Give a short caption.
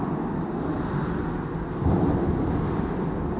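Ice hockey play.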